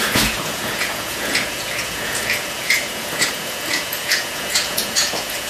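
A cat chewing a raw chicken head: faint, irregular crunching clicks, a few a second, coming quicker near the end.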